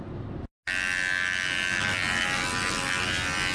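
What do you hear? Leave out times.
Cordless pet hair clipper running steadily, a buzzing hum, as it trims the fur on a dog's ear.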